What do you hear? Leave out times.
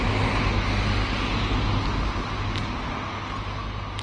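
Road traffic passing close by.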